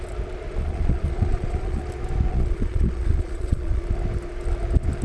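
Wind buffeting the microphone over the steady whine of the VSETT 8 electric scooter's 600 W hub motor, pulling up a hill at about 30 km/h.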